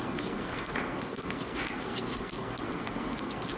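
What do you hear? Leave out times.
Split-ring pliers and a small steel split ring clicking and ticking against a metal bottle cap as the ring is worked on, a scattering of short, sharp metallic clicks over a faint steady hiss.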